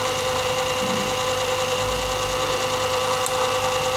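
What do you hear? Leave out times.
Kaiser Baas PhotoScanner feeding a photo through its slot with its motor: a steady electric whine.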